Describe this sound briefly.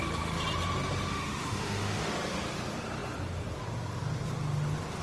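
Surf washing up on a beach with people calling out over it.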